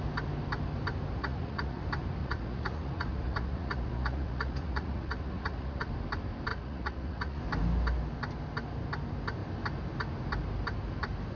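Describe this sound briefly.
Semi-truck's diesel engine heard from inside the cab: a steady low rumble, with a fast, even ticking running over it throughout.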